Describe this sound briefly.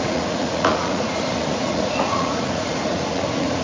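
Steady kitchen background hum, like an extractor or oven fan, with a few light clicks and knocks from a knife on a cutting board and utensils.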